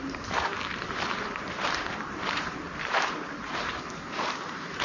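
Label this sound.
footsteps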